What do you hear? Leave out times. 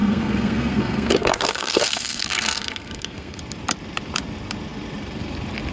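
Car tyre crushing an empty, capped plastic water bottle.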